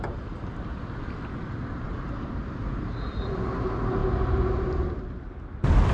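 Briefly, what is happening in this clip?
Steady wind rumble and rushing water on the microphone of a small boat.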